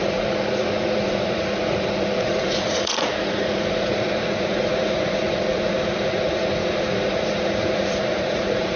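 Wax crayon strokes scratching faintly on drawing paper, over a steady low room hum, with one short sharp tap about three seconds in.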